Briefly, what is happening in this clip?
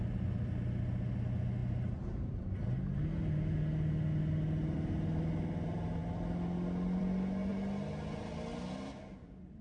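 Ford 6.0 Power Stroke V8 turbodiesel pulling hard under throttle, heard from inside the cab.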